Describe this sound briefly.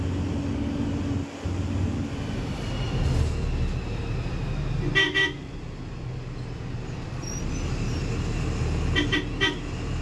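Steady diesel engine and road noise inside the cab of a moving Ashok Leyland BS VI coach, broken by short vehicle horn blasts.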